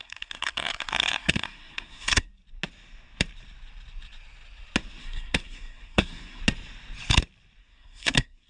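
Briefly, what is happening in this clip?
Fireworks firing at close range.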